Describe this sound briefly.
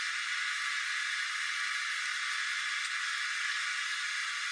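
A steady hiss throughout.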